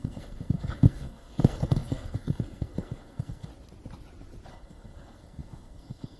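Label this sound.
horse hooves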